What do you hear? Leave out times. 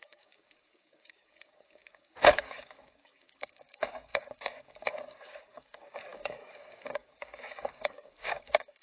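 Underwater sound of a diver moving close to rocks.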